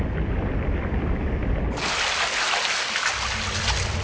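Water running and trickling off a soldier's soaked kit as he stands in a shallow stream. About two seconds in, the sound switches abruptly to a brighter, hissing outdoor water ambience.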